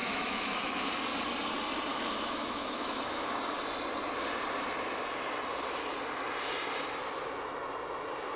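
Turbine-powered RC scale helicopters (Bell JetRanger and Bell 429 models) flying: the steady whine of their model gas turbines mixed with rotor noise, easing slightly as they move off.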